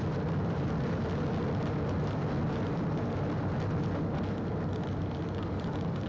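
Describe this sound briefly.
Engine of a rail vehicle running steadily at an even pace as it travels along the track, with a constant drone and the rush of its movement over the rails.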